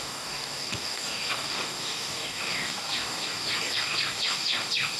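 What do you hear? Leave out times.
A steady high-pitched insect drone, with scattered short chirps, falling sweeps and quick runs of clicks over it.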